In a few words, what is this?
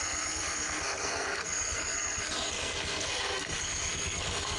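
UTV engine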